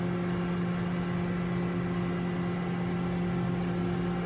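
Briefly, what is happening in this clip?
Mori Seiki NH4000 DCG horizontal machining centre running under power: a steady machine hum made of several held tones over a mechanical hiss.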